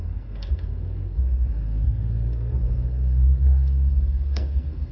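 A steady low rumble, with a few light clicks as the plastic housing of a chainsaw is pressed into place by hand.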